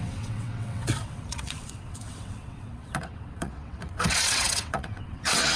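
Cordless right-angle power driver spinning out the fender liner's screws: a few light clicks as the socket is fitted, a short whir about four and a half seconds in, then a longer loud run from about five and a half seconds in.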